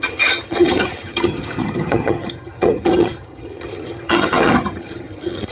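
Perforated steel skimmer scraping and clinking against a metal cooking pot as tomato masala is stirred while it fries, a few separate strokes with the loudest about three and four and a half seconds in.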